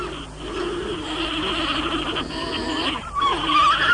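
Alpacas humming: soft, wavering pitched calls, with a steady high buzz behind them.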